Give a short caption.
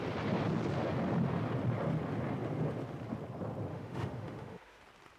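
Steady heavy rain falling.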